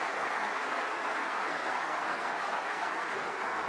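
Audience applauding: many hands clapping in a steady, even wash of sound.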